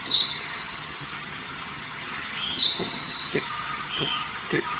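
A songbird calling three times, each call a high note running into a short falling trill. A few faint soft ticks come in the second half.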